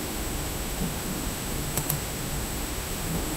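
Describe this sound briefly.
Computer mouse clicking.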